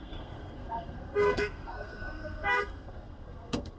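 Two short vehicle horn toots about a second and a half apart over steady street traffic, then a single sharp chop near the end, a cleaver striking a wooden chopping block.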